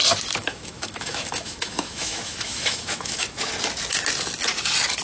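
Soft rustling and crinkling of a paper sticker sheet being bent and its stickers peeled off with tweezers, with a few light sharp clicks, the loudest about four seconds in.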